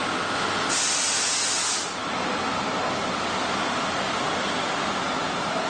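Steady machine noise, an even whir with a faint high whine running through it, and a burst of hiss lasting about a second, starting half a second in.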